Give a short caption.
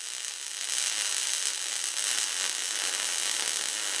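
MIG welding arc from a Millermatic 350P, a steady crackling hiss as a bead is run at 19 volts and 200 inches per minute wire feed on quarter-inch steel.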